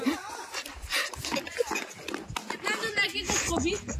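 People talking and calling out in the background, with a few short knocks among the voices.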